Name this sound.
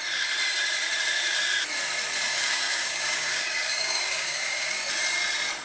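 bandsaw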